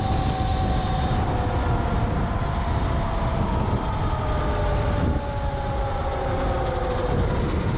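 DIY electric motorcycle's motor whining and falling steadily in pitch as the bike slows, dropping faster near the end. Heavy wind rush and road rumble run underneath.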